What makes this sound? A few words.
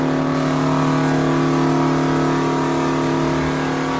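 tractor engine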